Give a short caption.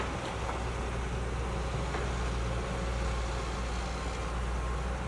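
Crawler excavator's diesel engine running steadily under working load, with a hydraulic whine that comes and goes as the boom and bucket move, and occasional knocks of the bucket digging and dumping soil into a dump truck.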